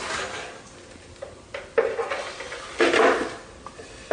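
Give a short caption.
Hard parts of an air purifier clacking and scraping together as its planter pot is fitted onto the base and fan unit: a few knocks and short scrapes.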